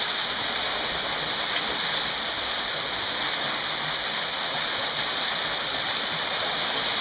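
Small waterfall pouring down a narrow rock canyon: a steady, unbroken rush of falling water with a bright hiss.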